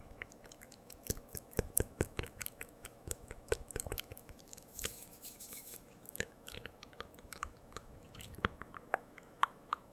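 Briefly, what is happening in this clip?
Close-up ASMR mouth sounds into a microphone.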